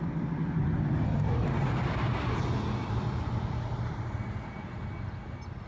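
A motor vehicle passing by. The engine hum and road noise swell to a peak about one and a half to two and a half seconds in, the engine note drops in pitch as it goes past, and then it fades away.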